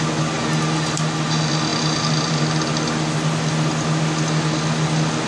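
A steady low hum from a small motor, unchanging throughout, over a faint even hiss.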